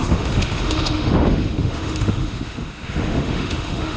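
Wind rushing over the camera microphone as a mountain bike rolls down a dirt singletrack, with tyre noise on the dirt and scattered clicks and knocks from the bike rattling over bumps.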